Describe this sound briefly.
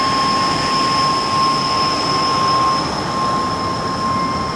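De Havilland Vampire jet fighter taxiing past, its jet engine giving a steady high whine over a rushing hiss.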